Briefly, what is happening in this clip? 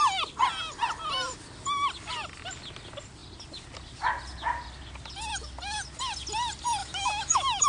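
Seven-week-old German Shorthaired Pointer puppies whining and whimpering.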